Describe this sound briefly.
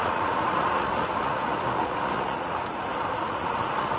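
Steady road and tyre noise of a car cruising at about 100 km/h on a highway, heard from inside the cabin.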